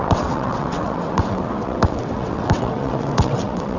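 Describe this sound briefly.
A basketball dribbled on a hard outdoor court.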